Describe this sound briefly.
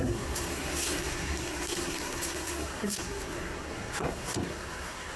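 Car engine idling with a steady low hum. Several sharp knocks sound over it.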